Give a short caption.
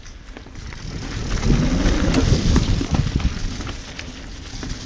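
Specialized Stumpjumper 29er mountain bike rolling over a leaf-covered dirt trail: loud tyre rumble and a few sharp rattles, heard close to the front wheel.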